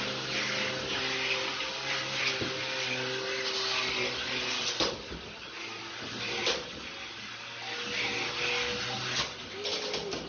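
Beetleweight combat robots fighting: their electric motors whine at steady pitches that shift as they drive and spin up, and sharp metallic hits ring out several times as the robots collide.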